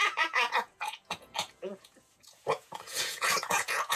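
A man's theatrical villain laugh: a fast run of loud "ha"s in the first second, then after a short pause more broken bursts of laughing and breath near the end.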